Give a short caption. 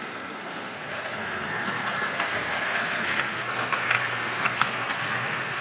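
Model German trams running on a model railway track: a steady whir of the small motors and wheels on the rails.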